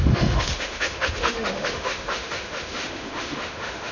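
A dog panting close by in a quick, even rhythm of about five or six breaths a second, after a bout of fetch. A low rumble fills the first second.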